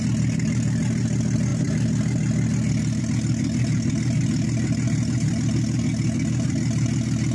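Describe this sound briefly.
Jeep Cherokee 4.0 inline-six with a ported, milled head running at idle through an open Banks Revolver header, on its first run after the head work.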